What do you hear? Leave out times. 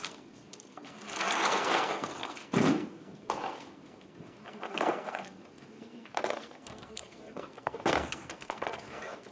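Loose plastic building pieces (LEGO and K'NEX) rattling and clattering in plastic bins and boxes as they are carried and packed away, with sharp knocks of containers set down.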